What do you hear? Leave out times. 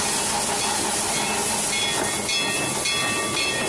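Small steam locomotive's whistle sounding a crossing signal.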